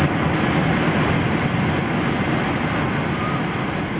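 Steady cabin roar of a Boeing 777-300ER in cruise flight, heard from inside the passenger cabin and slowly fading.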